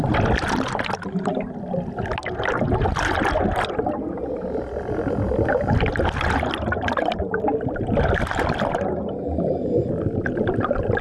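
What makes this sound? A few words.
underwater bubbles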